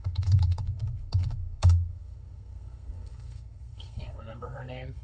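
A short burst of typing on a computer keyboard, a run of quick clicks that ends in a heavy thump about one and a half seconds in. A faint murmur of a voice follows near the end.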